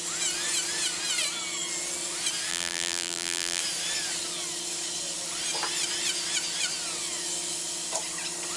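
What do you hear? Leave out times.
Electric hand planer running and cutting along the edge of a thick solid-wood slab, its pitch sagging and recovering with each pass.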